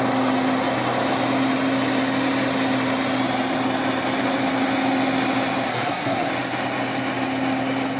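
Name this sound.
truck engine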